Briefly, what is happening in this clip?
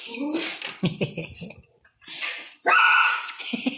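A miniature schnauzer barking.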